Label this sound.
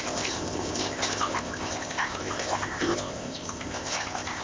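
pool water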